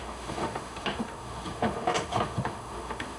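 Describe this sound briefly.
Small bench vise being handled and its screw handle turned: scattered metal clicks and knocks.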